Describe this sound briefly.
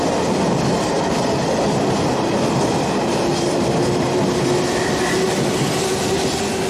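Electric commuter trains passing.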